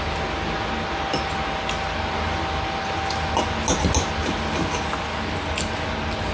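Metal cutlery clicking against ceramic plates, a quick cluster of about four light clicks midway, over a faint steady room hum.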